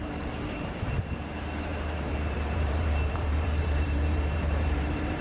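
Heavy-haul truck's diesel engine running as it slowly pulls a heavily loaded low-bed trailer, a steady low rumble that grows a little louder about two seconds in.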